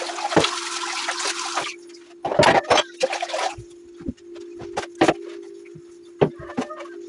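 Tap water running for about two seconds, then a quick run of clinks and knocks like dishes being handled, with a few more single clicks. A steady low hum sits under it throughout.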